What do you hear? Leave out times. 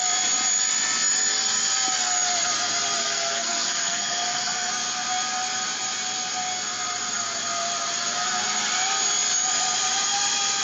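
Blade mSR micro RC helicopter in flight: a steady high whine from its small electric motors and carbon fiber main rotor blades, wavering slightly in pitch.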